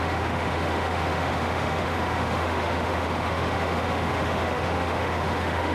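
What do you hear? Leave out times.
JR Hokkaido KiHa 283 series diesel express railcar idling: a steady low engine hum under a loud hiss.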